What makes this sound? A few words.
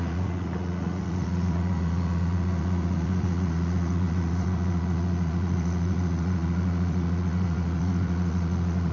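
excavator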